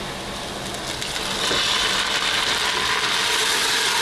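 Seasoned beef chunks tipped from a steel bowl into a hot pot of frying onions, the sizzle swelling sharply about one and a half seconds in. Near the end the meat's seasoning broth is poured in on top.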